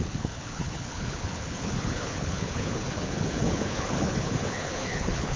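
Sea surf washing up onto a sandy beach, heard under wind buffeting the microphone, with a strong gust of wind noise near the end.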